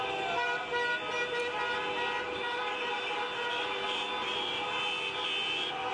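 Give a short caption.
Many horns sounding together as overlapping steady tones at different pitches, some held and some cut into short toots.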